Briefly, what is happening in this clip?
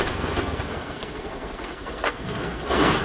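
Small Honda scooter engine running at low speed as the scooter rolls off.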